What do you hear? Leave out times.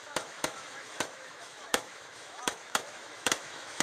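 Kerala temple-festival fireworks (vedikettu) going off.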